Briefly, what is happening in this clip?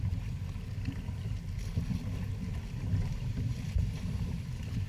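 Kayak hull pushing through dense lily pads: a few separate knocks on the hull early on.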